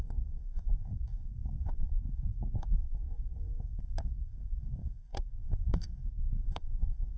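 Wet ear-licking on a binaural microphone, in the right ear only: a low, muffled rubbing rumble broken by sharp wet mouth clicks and smacks at irregular moments, the loudest a little past halfway.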